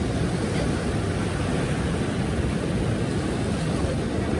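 Wind buffeting the microphone in a steady low rumble, over the rush of the Ohio River's waves breaking on the shore and its rapids.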